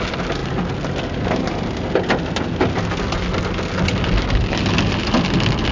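Hailstones and heavy rain pelting a car's roof and windshield, heard from inside the cabin: a dense patter broken by irregular sharp taps.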